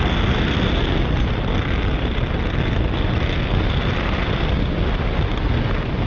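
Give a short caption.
Falcon 9 first stage's nine Merlin 1D engines firing during ascent: a steady, dense rumbling rush that slowly grows quieter.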